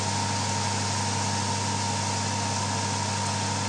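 A steady low mechanical hum with an even hiss over it, like a motor or fan running.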